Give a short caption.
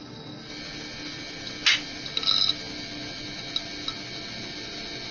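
Steady mechanical hum and whir, broken by a few sharp clicks.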